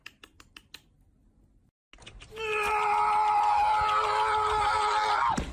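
Light clicks, a small puppy's claws ticking on a wooden floor. Then, after a short gap, a long loud wail held at one steady pitch for about three seconds, which drops away at the end.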